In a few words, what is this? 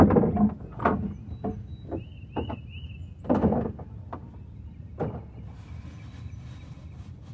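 chicken coop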